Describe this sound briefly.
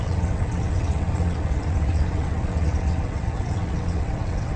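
Aquarium water bubbling and trickling steadily, over a low steady hum.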